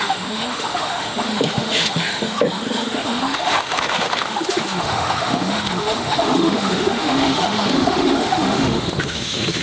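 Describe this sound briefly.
Water running and splashing steadily.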